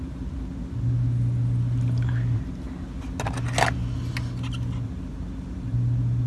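Small clicks and taps of hands working at the needle of an industrial sewing machine, rethreading it after the thread slipped out; they come in a short cluster near the middle. Under them a low hum cuts in for a second or two at a time, about every two and a half seconds.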